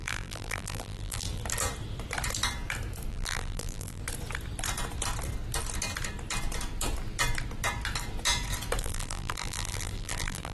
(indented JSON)
{
  "title": "Aincourt, France - Abandoned sanatorium",
  "date": "2018-05-27 12:00:00",
  "description": "Sound of the drops inside an abandoned sanatorium. Because of vandalism, everything is broken. Drops fall on a metal plate.",
  "latitude": "49.08",
  "longitude": "1.76",
  "altitude": "190",
  "timezone": "Europe/Paris"
}